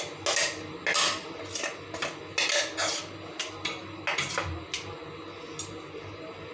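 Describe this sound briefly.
Steel spoon knocking and scraping against a stainless-steel mixer-grinder jar and steel bowl in a string of irregular clinks, as thick ground moong dal batter is scraped out of the jar.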